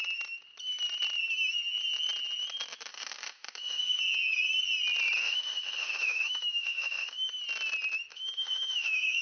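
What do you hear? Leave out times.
150-shot saturn missile battery firing a rapid stream of whistling shots: a continuous wavering whistle over sizzling and crackling, with many small pops.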